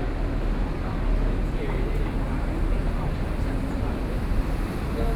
Shandao Temple Station, Taipei - walking out of the Station
From the start out of the station platform, Then on the road to the ground floor, Binaural recordings, Sony PCM D50 + Soundman OKM II